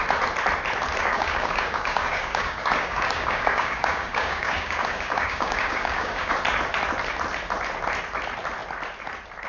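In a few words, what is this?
applause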